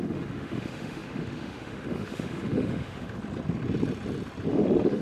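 Kubota ZT120 walk-behind tractor's single-cylinder diesel engine running under load, pulling a loaded trailer, growing louder briefly near the end.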